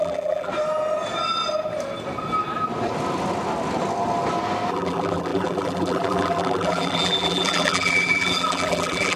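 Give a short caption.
Vintage double-deck electric tram running on street track, its steel wheels squealing as they grind round the curves. Drawn-out high and lower squealing tones come and go over a steady running rumble.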